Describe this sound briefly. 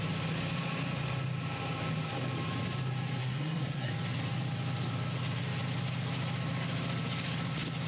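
Class 68 diesel locomotive's Caterpillar V16 engine working under power.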